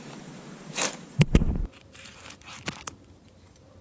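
Plastic packaging crinkling and rustling as parts are handled, with a heavy thump about one and a half seconds in, followed by a few light clicks and knocks.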